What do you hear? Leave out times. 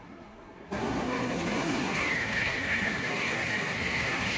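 N700-series Shinkansen train running through the station at speed.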